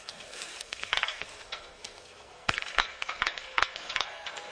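Small-calibre biathlon rifles firing on the range: a string of sharp cracks, sparse at first, then coming more often from a little under three seconds in.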